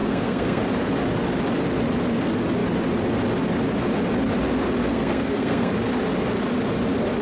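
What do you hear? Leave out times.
Resistor-controlled 113-series electric train pulling out from the platform, its traction motors and wheels running steadily as the cars pass.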